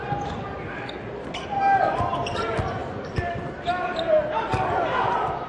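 Arena sound of a basketball game: a basketball dribbled on the hardwood court, with scattered short knocks and squeaks over the murmur of a crowd in a large hall.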